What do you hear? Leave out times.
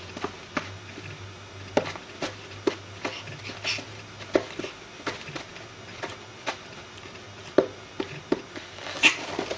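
Small Pomeranian dog panting as it plays.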